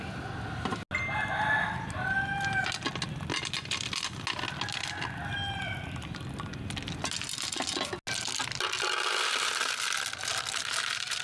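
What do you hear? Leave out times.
Chickens calling in the background, with short arched rooster crows several times, over liquid being poured from an aluminium pot into a ceramic bowl.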